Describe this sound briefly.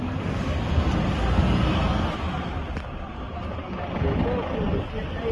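Engine and low rumble of an open-sided off-road vehicle driving along steadily.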